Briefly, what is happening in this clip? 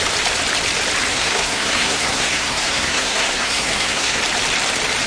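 Steady, even rush of running water swollen by monsoon rain, with no separate splashes or drops standing out.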